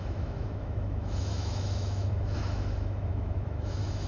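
A man taking slow, deep breaths while holding a seated yoga stretch: two long breaths, the first starting about a second in, with the next beginning at the end, over a steady low hum.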